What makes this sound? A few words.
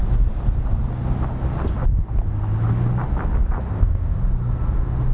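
wind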